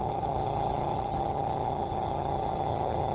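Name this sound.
electrical hum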